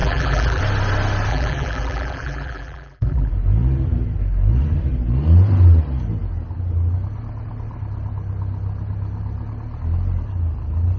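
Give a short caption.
The 1987 Ford Thunderbird Turbo Coupe's 2.3-litre turbocharged four-cylinder engine running steadily under the open hood, with a steady high whine over it.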